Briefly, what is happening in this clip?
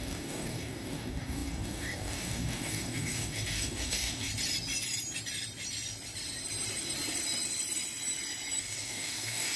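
Double-stack container well cars of a freight train rolling past at close range, wheels rumbling on the rails with scattered clicks over joints and a high-pitched squeal.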